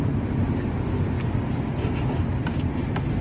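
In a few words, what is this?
wok utensils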